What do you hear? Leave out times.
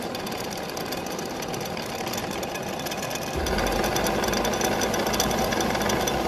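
Milling machine running as an end mill cuts into a steel gear shaft.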